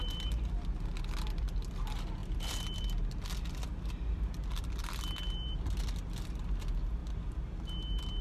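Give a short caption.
A small crinkly foil-like toy wrapper being handled and torn open by hand.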